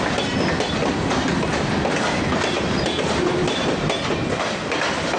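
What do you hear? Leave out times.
Freight train of covered hopper cars rolling past close by, the wheels clicking over rail joints in a steady clatter.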